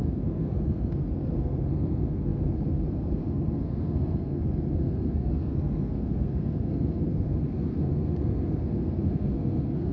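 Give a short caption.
Jet airliner at takeoff power heard from inside the passenger cabin, through the takeoff roll and climb-out: a loud, steady, deep rumble of engines and airflow.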